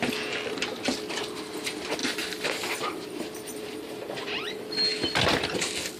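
A dog moving about on a snow-dusted wooden deck: scattered light clicks and scuffs, with a louder thump about five and a half seconds in.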